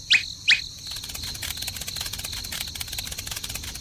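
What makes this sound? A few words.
chirps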